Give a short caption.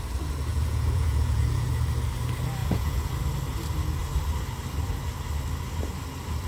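Chopped onions frying in oil in a pan over a wood fire: a steady sizzle, with a low rumble underneath.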